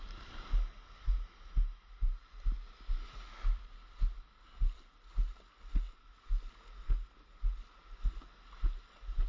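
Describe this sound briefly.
Wading through shallow surf.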